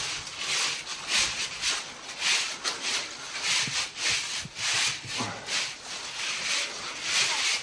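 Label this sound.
shovel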